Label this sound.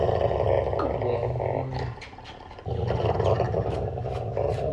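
dog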